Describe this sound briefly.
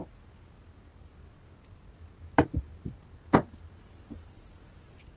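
Metal spoons clinking against glass mixing bowls as cake batter is scooped and poured: about a dozen short, sharp taps at irregular intervals, some in quick pairs, over a faint low hum.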